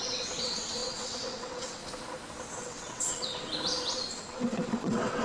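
Woodland birds singing short, high, stepped phrases twice, over a faint steady hum. A few footsteps sound near the end.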